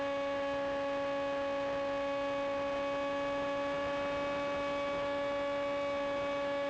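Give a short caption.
Slow Flyer 1400 RC plane's motor and propeller, heard close up from the camera on the airframe, running at full power on the climb-out: a loud, steady whine that holds one pitch.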